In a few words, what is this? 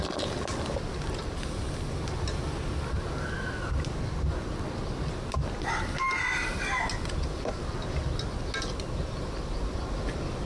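rooster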